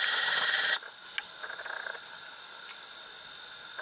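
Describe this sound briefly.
Steady, high-pitched chorus of insects chirring.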